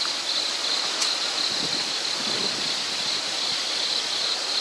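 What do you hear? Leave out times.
Crickets chirring in a steady high trill over faint outdoor background noise.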